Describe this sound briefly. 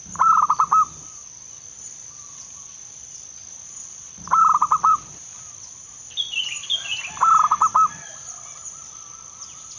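Zebra dove (perkutut) cooing.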